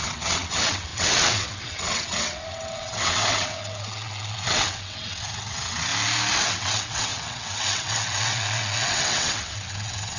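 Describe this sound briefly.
Monster truck engine revving hard as the truck drives around a dirt arena, its pitch rising and falling again and again.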